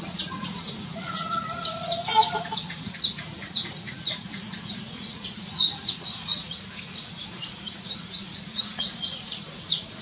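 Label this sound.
chick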